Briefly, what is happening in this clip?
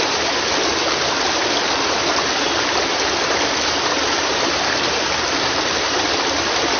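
Waterfall and stream water rushing in a steady, even hiss.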